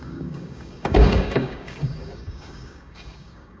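1961 DKW F11's car door being opened: a loud clunk of the latch releasing about a second in, followed by a few lighter clicks as the door swings open.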